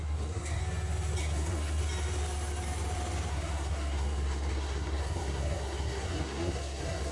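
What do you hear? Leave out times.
Amtrak P32AC-DM locomotive No. 701 and its passenger coaches passing at speed. First comes a regular series of sharp wheel clicks over rail joints.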